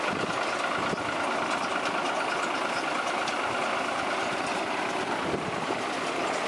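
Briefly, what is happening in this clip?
Tractor engine and a Kartar straw baler running steadily together while working through paddy straw, a continuous mechanical din with a constant high hum.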